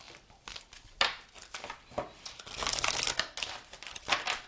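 Tarot cards being handled in the hands: a few light snaps and taps, with a stretch of papery rustling about three seconds in.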